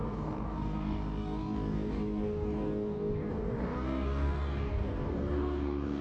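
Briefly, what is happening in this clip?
Motorcycle engine running at steady cruising revs, heard from on the bike, with wind rumble.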